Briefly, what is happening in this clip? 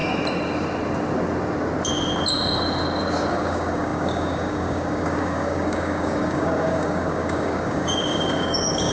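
Table tennis ball bouncing now and then, each bounce a short ringing ping, several coming in quick pairs, over a steady low hum.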